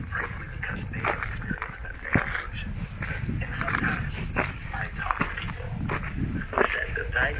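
Standard poodles panting and footsteps scuffing over loose rock on a steep trail, with occasional sharp clicks of feet or paws on stone.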